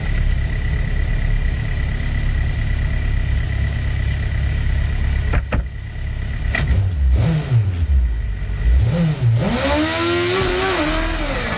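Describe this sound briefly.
BRC 05 EVO race car's engine heard from on board: a steady low rumble.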